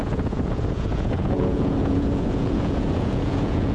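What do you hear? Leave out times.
A motor vehicle on the move: steady road and wind noise on the microphone, with an engine hum that fades in and out.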